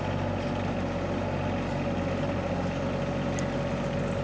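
Diesel engine of a Kymron XH26D 3-ton mini excavator running steadily while the bucket digs, with a steady whine above the engine note.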